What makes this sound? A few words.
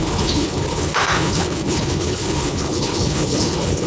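frying food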